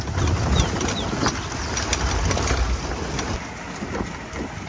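Open-top safari jeep driving along a rough dirt track: engine and tyre rumble with wind buffeting the microphone, heaviest in the first three seconds and easing after.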